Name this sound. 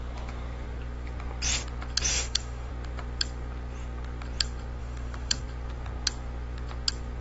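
button click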